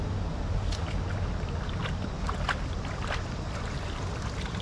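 Small splashes and trickling of river water as a fish is rinsed by hand, coming in a run of short crackles in the middle of the stretch. Under it is a steady low rumble of wind on the microphone.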